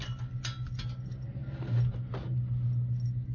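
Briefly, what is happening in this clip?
Metal clicks and rattles from a ratchet tie-down strap buckle and a van ladder rack as a strap is tightened, over the steady hum of an idling vehicle engine.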